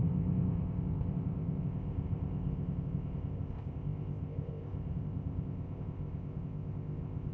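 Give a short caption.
Steady engine hum and road noise inside a moving tour coach's cabin.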